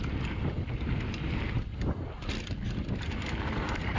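Mountain bike descending a dry dirt and stony trail: tyres rumbling over loose gravel, with frequent sharp clicks and rattles from the bike. Wind buffets the camera microphone.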